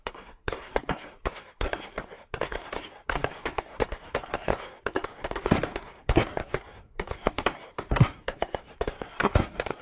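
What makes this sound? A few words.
rifle fire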